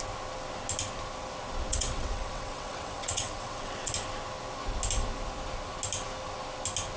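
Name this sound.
computer mouse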